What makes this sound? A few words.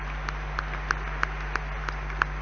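applause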